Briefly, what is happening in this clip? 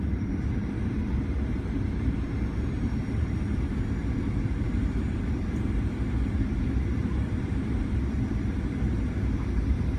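Cabin noise inside a Boeing 737-900ER on approach: the steady rumble of its CFM56 turbofan engines and the airflow over the fuselage, with a low steady hum.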